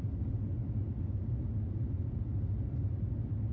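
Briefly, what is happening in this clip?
Airbus A350-900's Rolls-Royce Trent XWB engines at takeoff thrust, heard from inside the cabin as a loud, steady, deep rumble through the takeoff and initial climb.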